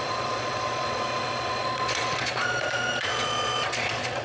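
Canon SELPHY CP-1500 dye-sublimation photo printer feeding a finished print out, its motor running with a steady whine. About two seconds in the whine stops and a few sharp clicks and short whistling tones follow as the paper is ejected, then the mechanism falls quiet.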